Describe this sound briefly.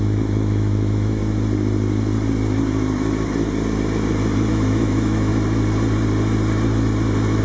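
2003 Suzuki GSX-R 750's inline-four engine idling steadily through a Yoshimura full exhaust system, warming up after a cold start; the idle pitch shifts slightly a couple of times.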